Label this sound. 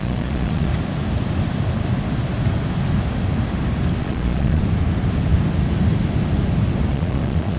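ocean surf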